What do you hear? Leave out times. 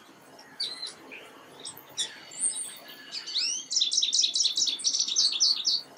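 Small songbirds chirping: scattered short, high chirps.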